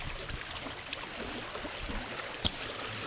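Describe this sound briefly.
Water rushing and splashing along the hull of a sailing canoe moving through choppy water.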